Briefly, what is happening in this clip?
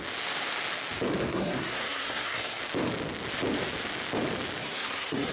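Fireworks display.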